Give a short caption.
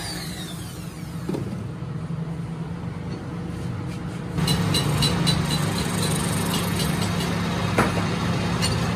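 Workshop machine motors running with a steady low hum.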